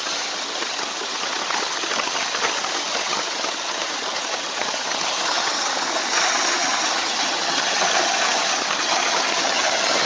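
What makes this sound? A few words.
rain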